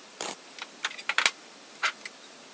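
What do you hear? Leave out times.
Galvanized square hollow steel tubing being handled and set against a magnetic welding square: many short, light metallic taps, clicks and scrapes.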